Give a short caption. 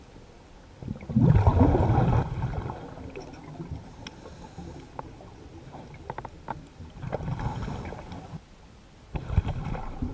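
Scuba diver's exhaled air bubbling out of a regulator, recorded underwater.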